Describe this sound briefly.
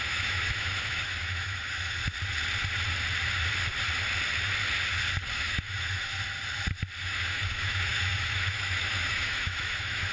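Wind rushing and buffeting over a helmet-mounted GoPro's microphone, with skis hissing on packed snow, during a fast super-g run.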